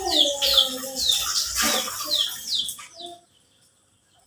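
A bird chirping over and over: short, high notes that slide downward, two or three a second, stopping about three seconds in.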